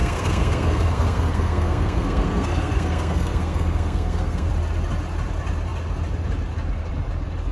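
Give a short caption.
Diesel locomotives on the move: a Class 33 'Crompton' with its Sulzer eight-cylinder engine and two Class 35 'Hymeks' with Maybach sixteen-cylinder engines, running as they pass slowly close by. Steady engine noise.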